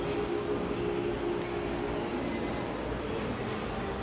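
Steady machine hum with a low drone and an even rumble, heard indoors, with the rustle of the phone being moved.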